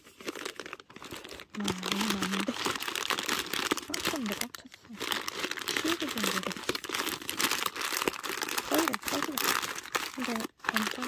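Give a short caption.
Plastic snack wrappers and the coated lining of a small drawstring bag crinkling and rustling as wrapped snacks are handled and packed into the bag, in bursts with brief pauses between them.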